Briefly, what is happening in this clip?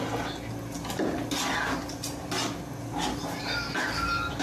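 Cooking utensil scraping and clinking against a wok as a thick tomato spaghetti sauce is stirred.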